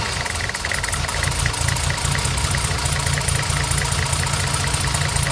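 Mercedes M110 2.8-litre twin-cam straight-six idling steadily just after starting, with a rhythmic boom in its note. It is running on a misfire: one of its six cylinders is not firing.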